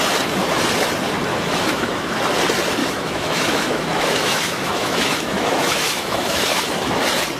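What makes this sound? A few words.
wading footsteps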